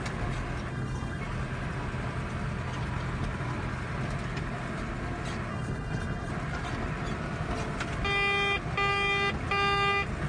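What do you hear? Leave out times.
Tractor engine running steadily with a low hum.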